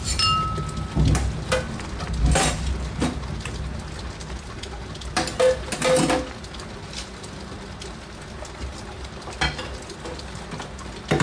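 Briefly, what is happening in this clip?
Heavy rain falling steadily against a window.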